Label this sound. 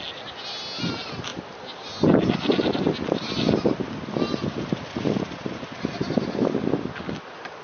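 goat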